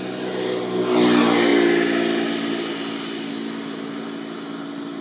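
Engine of a passing motor vehicle, growing louder to a peak about one and a half seconds in, its pitch dropping as it goes by, then fading.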